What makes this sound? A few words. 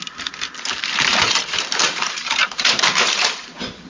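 crunching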